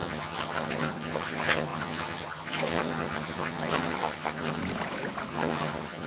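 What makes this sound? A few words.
kayak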